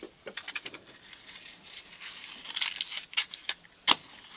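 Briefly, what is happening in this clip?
Split firewood logs knocking and clattering as they are laid into the small iron firebox of a brick smokehouse, in a few sharp knocks with rustling and scuffing between.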